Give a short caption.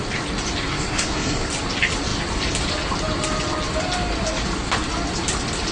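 A rooster crowing.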